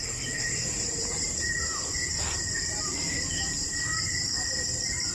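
Crickets chirping at night in a steady, high pulsing trill, with a few faint short chirps over it.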